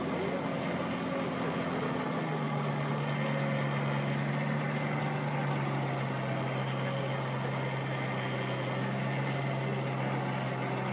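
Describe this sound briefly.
Jeep Cherokee KK's 2.8 CRD turbodiesel engine running steadily while the vehicle sits stuck in snow on a tow strap.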